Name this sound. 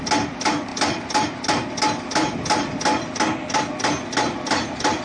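hydraulic breaker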